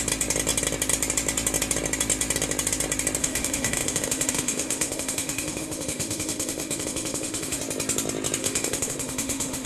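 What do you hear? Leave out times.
Chainsaw engine running steadily.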